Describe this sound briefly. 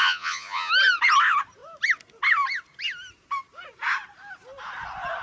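Gelada baboons calling.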